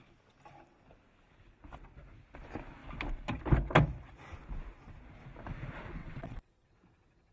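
Rustling and knocking of someone moving about inside a car, with several sharp knocks near the middle, cut off abruptly near the end.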